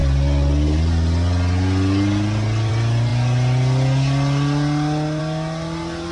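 1997 Nissan's engine accelerating steadily through one gear, its pitch rising slowly, heard from inside the cab with road and wind noise underneath.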